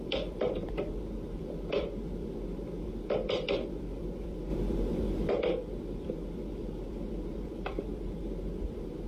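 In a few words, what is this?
cat toy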